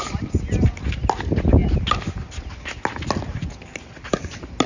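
Pickleball paddles striking a plastic pickleball in a rally, about six sharp hollow pops at irregular intervals of roughly a second.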